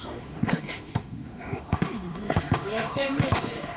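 Basketballs bouncing on an asphalt court: about eight sharp, irregularly spaced thuds, some in close pairs, with faint voices in the background.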